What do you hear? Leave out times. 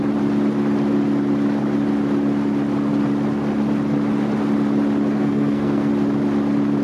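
Tour boat's motor running steadily, a constant hum heard from on board the moving boat.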